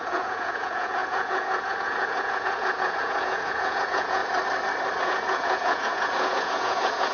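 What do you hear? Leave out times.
RC crawler's brushed electric motor and gear drivetrain running, a whine with rattling that rises and falls with speed.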